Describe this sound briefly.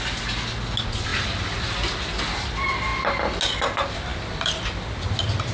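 Metal spoons clinking against ceramic bowls and a stainless-steel basin as coloured agar jelly mixture is spooned out and drizzled; scattered sharp clinks.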